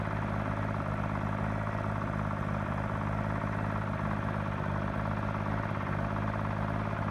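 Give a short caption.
Timberjack 225 log skidder's diesel engine idling steadily, its stuck throttle now freed.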